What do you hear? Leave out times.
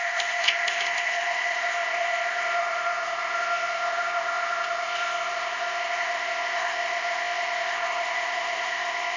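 Steady, unchanging whine of an electric motor running, with a few faint clicks and knocks on top.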